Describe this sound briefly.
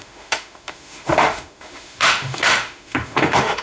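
Small cosmetic compacts and pots being picked up and set down in a plastic organiser tray and on a glass tabletop: a run of irregular sharp clicks and knocks.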